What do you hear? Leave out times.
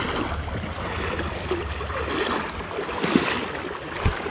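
Creek water sloshing and splashing, with wind rumbling on the microphone.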